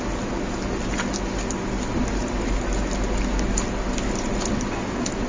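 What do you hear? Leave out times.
Wet squelching and stirring of chicken pieces being mixed through a thick yogurt-and-cream marinade in a bowl.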